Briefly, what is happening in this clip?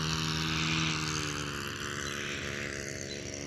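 Four-stroke model engine of an RC Sea Stick floatplane running at steady high throttle just after takeoff, a droning buzz with its propeller.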